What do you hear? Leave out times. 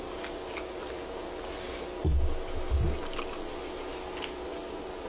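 Close-miked eating and drinking sounds.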